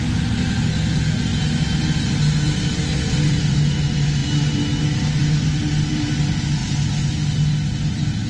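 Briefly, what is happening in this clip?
New Idea Uni-System self-propelled forage harvester chopping standing corn close up: a steady engine hum under the rush and rattle of the corn head and chopper.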